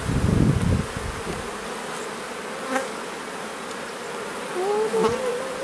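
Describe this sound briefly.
Honeybees buzzing over an open hive.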